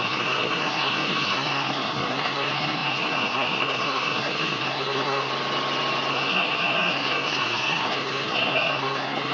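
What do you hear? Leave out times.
Robinson R44 helicopter's six-cylinder Lycoming piston engine and rotor running steadily under power, heard inside the cabin as it lifts off the runway and climbs away.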